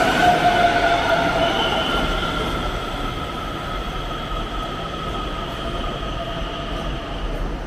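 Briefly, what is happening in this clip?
Electric metro train pulling into the platform, a steady rumble under a whine that slowly falls in pitch as it slows.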